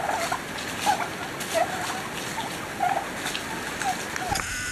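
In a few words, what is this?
wild turkey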